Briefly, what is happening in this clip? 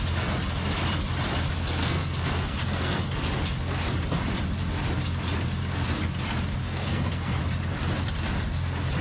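Farmall M tractor's four-cylinder engine running steadily, with a dense, rapid mechanical clatter over its low hum.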